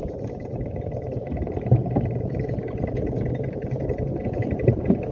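Luge cart rolling down a concrete track: a steady low rumble of its wheels, with a sharp knock about two seconds in and another near the end.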